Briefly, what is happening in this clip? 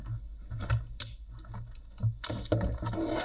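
Irregular plastic clicks and scratches as a spudger and fingers pry a clip-on plastic hinge cover off a pair of Bluetooth headphones.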